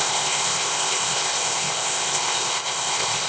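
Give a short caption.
Fiber laser marker deep-engraving a metal plate: a steady hissing buzz as the beam ablates the surface.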